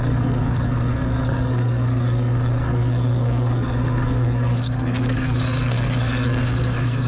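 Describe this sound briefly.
Metal lathe running with a steady motor hum while the cutting tool takes stringy chips off a spinning white plastic workpiece.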